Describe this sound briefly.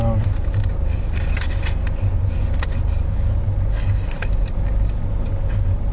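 Small cardboard snack box and the plastic packet inside it being opened by hand: scattered light clicks and crinkles over a low steady rumble.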